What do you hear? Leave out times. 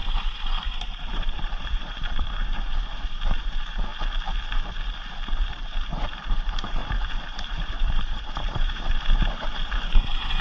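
Rocky Mountain Thunderbolt mountain bike rolling fast on a dirt and gravel forest trail: a steady rush of tyre noise and wind on the camera's microphone, with many small clicks and rattles from the bike over the ground.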